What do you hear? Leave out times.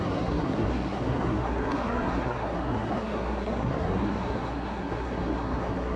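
Sea water washing and lapping over a shallow reef flat, with wind on the microphone.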